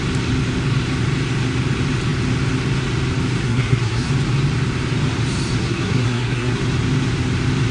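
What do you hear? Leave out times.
Steady, loud low mechanical drone that does not change, with a few faint light clicks.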